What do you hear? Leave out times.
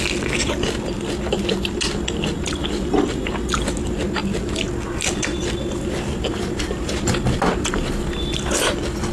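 Close-miked eating.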